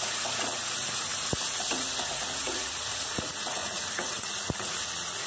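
Chopped tomatoes sizzling in hot oil in a non-stick wok while a wooden spatula stirs them, with a few light knocks of the spatula against the pan.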